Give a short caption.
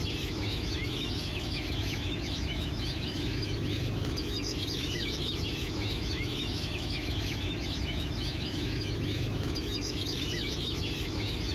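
Many birds chirping and twittering without pause in a dense chorus, over a low steady background.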